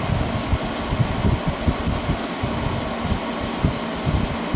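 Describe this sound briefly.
1999 Whirlpool ACM052XJ0 5,000 BTU window air conditioner switched on: a few clicks from its control knob.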